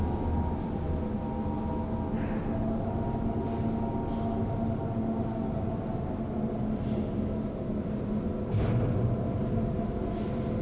KulturpalastKlang / culture palace, Warschau / Warsaw - wind in elevator tubes, extended version